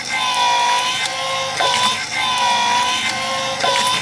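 Electric medical suction pump running as it draws engine oil out of a jet ski through a plastic tube. Its whine repeatedly sags and recovers in pitch, with a sharp click every couple of seconds.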